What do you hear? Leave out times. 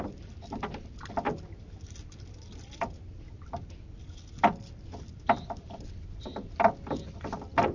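A cast net being shaken out and fish picked from its mesh onto a plastic sheet in a wooden boat: irregular sharp taps, rustles and crinkles, over a low steady rumble.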